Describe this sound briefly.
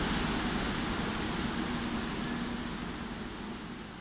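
Madrid Metro Serie 2000A train running alongside the platform and slowing: a steady rumble of wheels and motors with a low hum that grows gradually quieter.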